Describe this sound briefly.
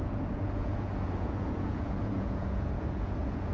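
Paint spray booth's ventilation running: a steady low rumble of moving air.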